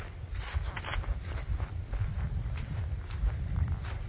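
Footsteps walking across grass scattered with fallen leaves, a few soft steps over a steady low rumble.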